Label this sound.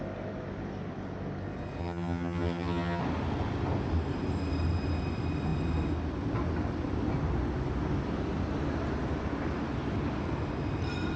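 tram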